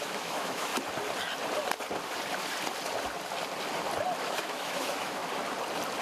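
Steady rush of a small waterfall and stream over rocks, with water splashing as a man thrashes through the shallow pool with his arms.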